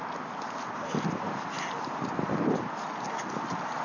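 Two short bursts of a woman's laughter over a steady background hum.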